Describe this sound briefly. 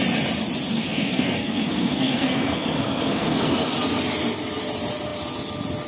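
Double-deck electric regional passenger train passing through a station at speed.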